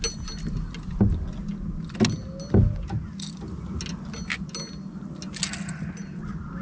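Handling noises on a fishing kayak as a small fish is unhooked from a jerkbait: three knocks, the loudest about two and a half seconds in, with light clicks and clinks of the lure and hooks.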